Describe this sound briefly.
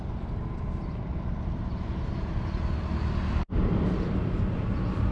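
Steady low outdoor rumble, like road traffic.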